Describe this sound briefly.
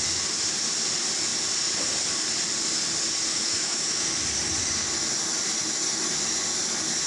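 Vertical machining centre running, a steady high-pitched hiss over a faint hum.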